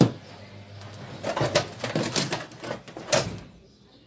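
Handling noise from electrical wires and a plastic washing-machine timer being picked up and sorted: a sharp click about a quarter second in, then a run of light knocks and rustles that stops about a second before the end.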